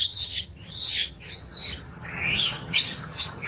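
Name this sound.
monkey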